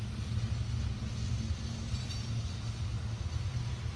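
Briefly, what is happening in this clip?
Freight cars rolling past on the rails with a steady low rumble.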